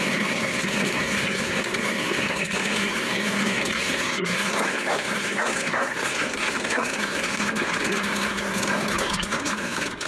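AL-KO garden shredder running, its motor humming steadily as it chips acorns fed into the hopper. A run of short animal calls comes about halfway through, and the motor starts to wind down right at the end.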